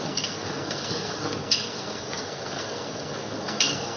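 Mutton pieces frying in hot oil in a karahi, a steady sizzle, with a metal ladle scraping and knocking against the pan three times as it stirs. The water has cooked off, so the meat is frying in oil alone. The sizzle drops suddenly near the end.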